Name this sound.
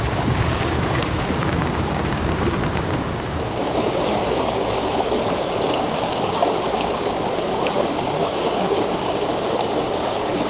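stream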